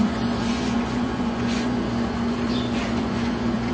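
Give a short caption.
Steady electrical hum in the room, with a couple of sharp clicks and brief rustles as rubber clogs are pulled on and their heel straps flipped into place.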